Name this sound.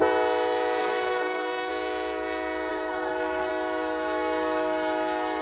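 train horn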